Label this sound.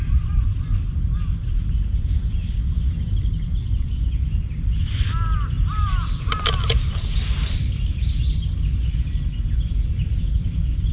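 crow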